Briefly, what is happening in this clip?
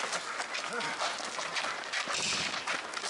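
Outdoor pickup basketball game: players calling out to each other, with the ball bouncing and running footsteps on the asphalt court as many short sharp knocks.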